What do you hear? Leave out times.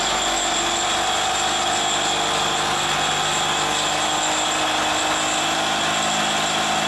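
Electric power tool running steadily, cutting wiring chases into an old Soviet concrete wall.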